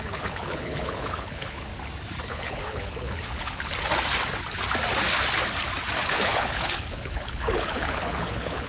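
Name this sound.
water splashing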